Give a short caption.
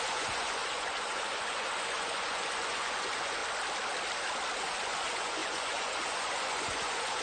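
Steady, loud rushing noise, even throughout without rhythm or breaks, like running water.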